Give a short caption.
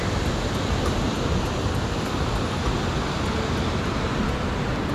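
Loud, steady rush of whitewater from river rapids and a small waterfall, even and unbroken.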